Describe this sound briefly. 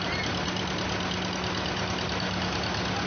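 Antique farm tractor engines running at slow parade pace, with a John Deere two-cylinder tractor passing close. The engine note is steady, with a regular pulsing beat.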